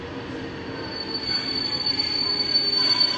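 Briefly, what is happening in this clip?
Sleeper train rolling slowly, heard from inside the compartment.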